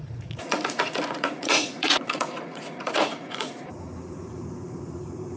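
Steel pipe clamps being handled and slid on their pipes on a workbench: a run of metallic clicks and clanks lasting about three seconds, the loudest about one and a half seconds in and again about three seconds in.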